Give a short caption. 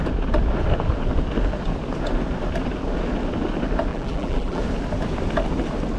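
Wind buffeting the microphone of a handheld camera.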